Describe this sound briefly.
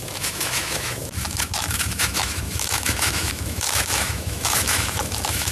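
Hands crumbling and squeezing dry, gritty sand-cement mix in a plastic tub: irregular crunches and a grainy rustle as clumps break and grains pour back down.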